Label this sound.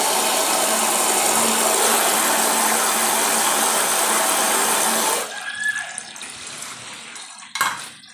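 toilet cistern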